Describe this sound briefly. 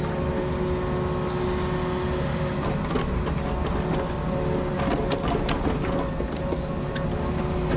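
Diesel engine of a compact construction machine running steadily.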